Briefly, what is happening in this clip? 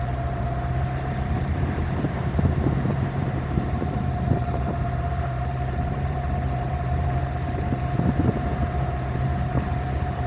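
Suzuki Grand Vitara SUV driving on a dirt road, its engine running steadily and tyres rolling, heard from outside on the roof, with scattered short knocks from the rough, potholed surface.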